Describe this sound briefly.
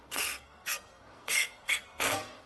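Cordless driver running in about seven short bursts, backing out the screws of a car's plastic undertray.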